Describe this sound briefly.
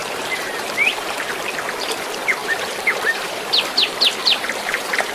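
A shallow river rushing steadily over a stony bed. Birds call over it.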